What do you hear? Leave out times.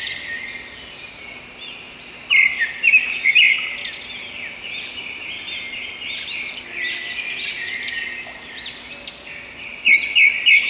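A songbird singing.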